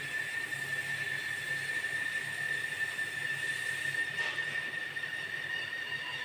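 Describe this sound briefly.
Roof-bolt making machine running with a steady, high metallic squeal over a low throbbing hum.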